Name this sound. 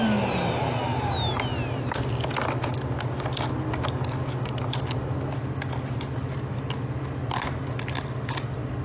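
vacuum cleaner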